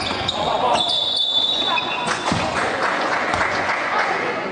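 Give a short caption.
Basketball game in a reverberant gymnasium: a ball bouncing on the wooden court, with voices of players and spectators calling out throughout.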